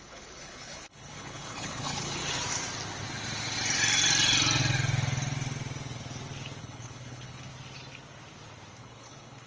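A motor vehicle passing on a rain-soaked road: engine hum and the hiss of tyres on wet tarmac swell to a peak about four and a half seconds in, then fade slowly. A steady hiss of heavy rain lies under it.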